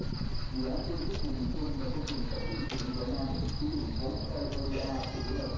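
Night insects, crickets, trilling steadily at a high pitch, under low murmured voices, with a couple of sharp light clicks, one at the start and one about three seconds in.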